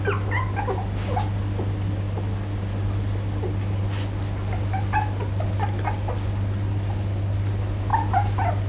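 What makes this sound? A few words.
puppy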